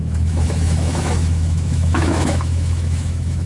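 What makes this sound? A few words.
plastic bag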